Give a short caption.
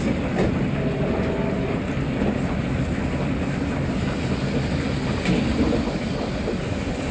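Steady low rumble of a commercial wok range and kitchen ventilation, with occasional sharp metal clinks of a ladle and wire strainers against steel pots and woks.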